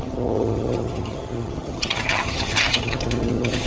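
Magazine pages turned by hand: a short rustle of paper about halfway through, over a faint steady low hum.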